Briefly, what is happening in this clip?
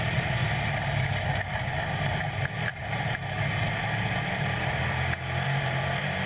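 A street stock race car's engine, heard from inside the car, running loud throughout.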